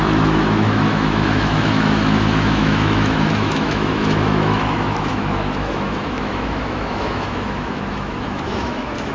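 An engine's steady drone over outdoor background noise, fading gradually from about halfway through.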